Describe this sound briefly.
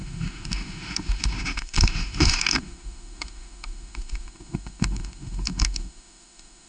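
Skis sliding and scraping over snow, with frequent sharp clicks and knocks.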